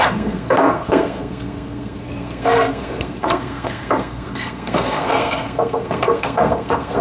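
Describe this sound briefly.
Wooden lamp-kit parts handled and fitted together on a wooden tabletop: irregular rubbing and scraping with light knocks.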